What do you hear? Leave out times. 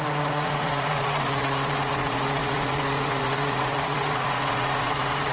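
Bambino go-kart's small two-stroke engine running at a fairly steady pitch over a constant hiss.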